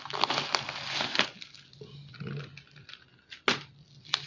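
Hands rustling and crinkling plastic packing wrap and cardboard in a shipping box, with a few sharp crackles.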